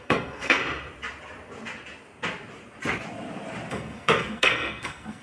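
Hammer knocking on wooden planks, a string of sharp, irregular strikes about one every half second.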